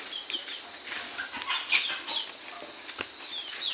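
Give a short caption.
Desi chickens clucking on and off.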